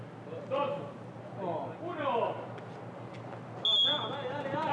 Soundscapes > Urban
Entrenamiento Valparaiso
Vocal sound of the voice and whistle of a sports coach. On the back we can hear people running for a short span of time.
America, Chile, field, recording, South, sports, training, Valparaiso